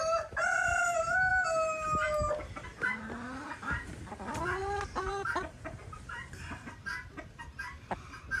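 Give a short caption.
Domestic chickens clucking.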